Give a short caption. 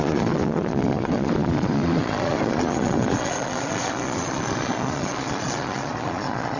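Twin electric ducted fans of an E-flite Su-30 model jet in flight.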